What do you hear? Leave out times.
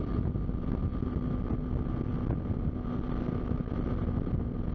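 A vehicle cruising at steady highway speed: an engine drone that holds one pitch throughout, under heavy wind rumble on the microphone.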